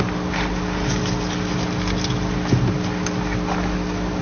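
A steady low hum with a few faint scattered clicks and rustles.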